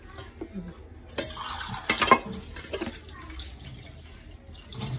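Water splashing and sloshing in a bowl as pav bread rolls are put in to soak, with a few knocks and clinks of the dish, the loudest a little past two seconds in.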